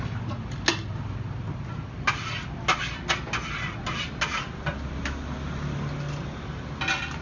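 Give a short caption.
Egg and cabbage sizzling on a flat round griddle.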